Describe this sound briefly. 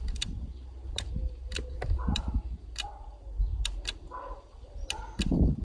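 Sharp, irregular clicks, well over a dozen, from the MFJ-1925 ATAS controller's up/down switch being worked in short taps to step the ATAS-120 antenna down while tuning for lowest SWR. A low rumble of hand handling runs underneath.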